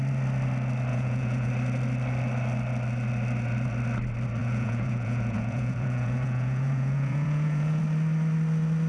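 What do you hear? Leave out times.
BMW S1000R's inline-four engine heard from the rider's seat as the bike accelerates.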